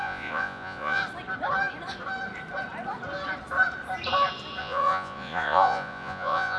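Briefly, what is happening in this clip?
Geese honking: a string of short calls, a few of them gliding in pitch.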